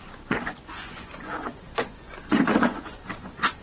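Hard plastic parts of a small 3D printer knocking and clicking as they are handled and fitted together: a few separate clicks, with a louder short clatter about two and a half seconds in.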